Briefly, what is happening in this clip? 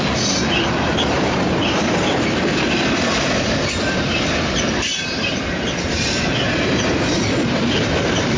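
BNSF double-stack intermodal train's loaded well cars rolling past close by.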